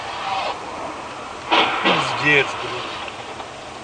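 A single sharp crash of two cars colliding, about two seconds in, then a man's short exclamation with a falling pitch.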